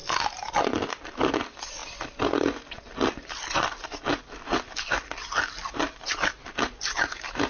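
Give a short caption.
Clear ice cubes being bitten and chewed, a fast, continuous run of sharp cracks and crunches.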